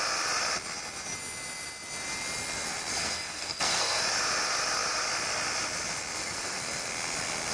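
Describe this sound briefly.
Milwaukee miter saw motor whining up to speed and running as its blade trims wooden panel molding.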